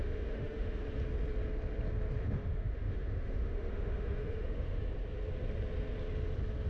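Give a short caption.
Wind buffeting an uncovered camera microphone, with no windsock, while riding a bicycle fast: a heavy, steady rumble with a steady hum running under it.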